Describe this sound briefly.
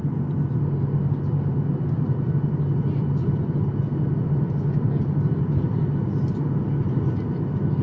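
Steady engine drone heard inside the cabin of a Boeing 737-800 taxiing on low thrust from its CFM56-7B turbofans, with a thin steady whine above the low rumble.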